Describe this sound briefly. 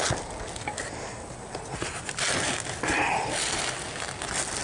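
A piece of cardboard being handled and slid under a heavy potted container on a table: faint, scattered rustling and scraping.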